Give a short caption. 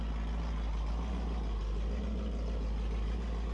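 Holden 355 stroker V8 running steadily on an engine test stand through short open headers, on its first run after fire-up while the new flat-tappet cam and lifters are bedded in.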